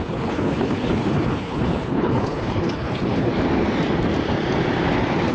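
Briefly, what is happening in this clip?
Wind rushing over the microphone of a handlebar-mounted camera on a road bike at riding speed: a loud, steady rushing with a low rumble beneath it from the tyres on the road.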